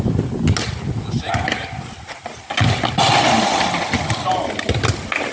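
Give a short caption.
Voices and laughter.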